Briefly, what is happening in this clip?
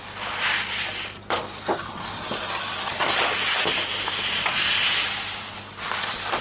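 Crinkling and rustling of a plastic model kit's parts and its paper instruction booklet being handled and leafed through, with sharp clicks, in several bouts with short pauses.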